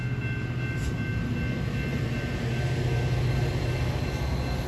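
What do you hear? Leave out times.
Metra bilevel commuter cars rolling past on the rails.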